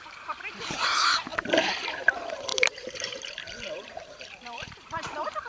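Water splashing and sloshing in irregular bursts right at the microphone, as from a camera held at the water's surface, with people's voices in the background.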